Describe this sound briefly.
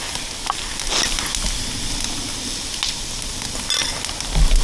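Campfire crackling with irregular sharp pops and clicks, while a metal spoon scoops cooked rice from an enamel pot into a wooden bowl.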